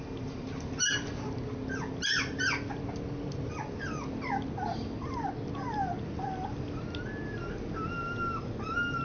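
Young puppy yelping sharply twice, then whimpering in a string of short falling whines and a few longer, steady whines: a hungry puppy crying while being bottle-fed.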